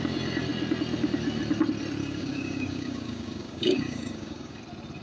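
Motorstar Z250R cafe racer's engine running as the bike rides along, its level gradually easing off, with a short louder blip about four seconds in.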